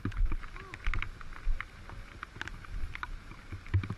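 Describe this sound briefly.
Raindrops ticking irregularly on a helmet-mounted camera's case, many sharp taps at uneven intervals over a low rumble.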